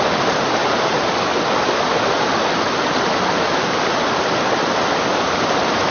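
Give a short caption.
Shallow rocky mountain stream rushing over stones and through riffles, a steady rush of water.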